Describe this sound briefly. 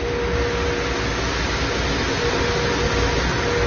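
Automatic car wash heard from inside the car: water spraying and streaming over the windshield makes a steady rushing hiss over a low rumble, with a steady hum from the machinery, growing slightly louder.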